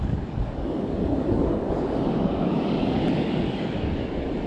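Sea surf, one wave building and washing in over a few seconds, with wind rumbling on the microphone.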